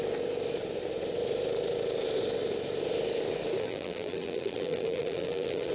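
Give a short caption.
Go-kart engine heard from a camera mounted on the kart, running continuously at speed.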